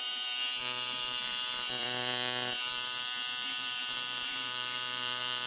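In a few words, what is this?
tattoo machine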